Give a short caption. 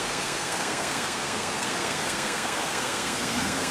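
Heavy rain pelting a flooded street, a steady hiss of drops hitting standing water.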